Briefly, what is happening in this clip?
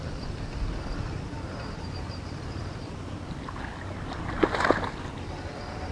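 Steady low rumble of wind and water.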